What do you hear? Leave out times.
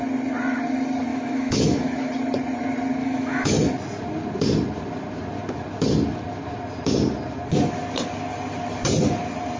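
Hand hammer striking red-hot steel on an anvil, forging an axe head out of an old claw hammer.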